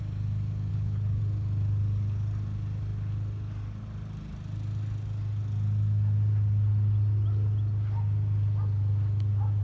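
A steady low mechanical hum that grows louder about five and a half seconds in, with a few faint short chirps in the second half.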